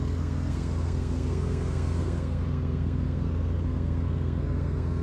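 Wood chipper's engine running steadily at high speed, an even, unchanging drone.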